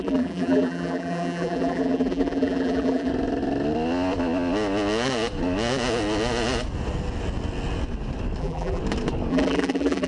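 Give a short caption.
2003 KTM SX 250 two-stroke motocross engine under way at an easy pace, its pitch rising and falling repeatedly as the throttle opens and closes, heard from a helmet-mounted camera.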